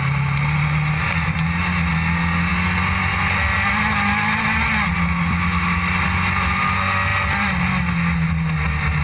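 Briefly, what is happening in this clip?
Rally car engine heard from inside the cockpit, running hard under load, its pitch climbing and falling over and over as the driver works the throttle.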